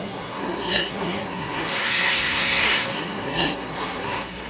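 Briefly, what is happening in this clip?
Ground venison sizzling steadily as it browns in a stainless steel pot.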